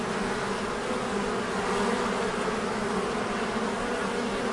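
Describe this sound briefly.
A beehive's mass of bees buzzing together in a dense, steady drone, with a few brief low bumps now and then.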